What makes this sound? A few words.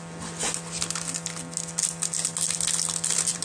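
plastic wrapper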